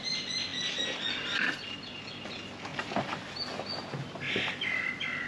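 Birds chirping and calling, with a falling whistle near the end, over a few sharp knocks from a ceramic flower pot and soil being handled; the loudest knock comes about one and a half seconds in.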